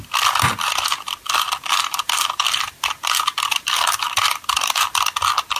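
Plastic 2x2x2 Rubik's cube being turned quickly through a move sequence: a rapid, uneven run of clicks and scrapes as its layers snap round.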